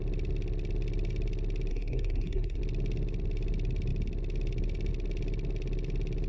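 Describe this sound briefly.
A wooden fishing boat's engine running steadily at an even speed, a constant low hum with no change in pace.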